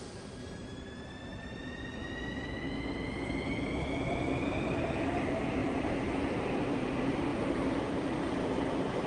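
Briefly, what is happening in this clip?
CAF metro train accelerating.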